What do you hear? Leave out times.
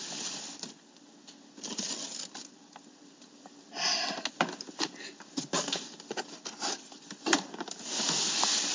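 Paper bag and cardboard box rustling and crinkling in bursts as their contents are rummaged through, with small knocks and clicks of things being moved about.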